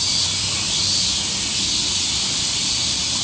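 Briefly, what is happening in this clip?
Cicadas calling: a steady high-pitched hiss.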